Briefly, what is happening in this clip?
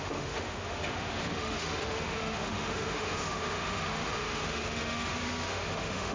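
Caterpillar 320 hydraulic excavator's diesel engine running steadily under load while it empties its bucket over a dump truck and swings back to the pile.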